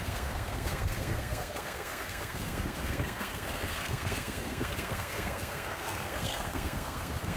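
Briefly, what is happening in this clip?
Wind buffeting the microphone aboard a sailing Hobie Cat catamaran, with water rushing past the hulls.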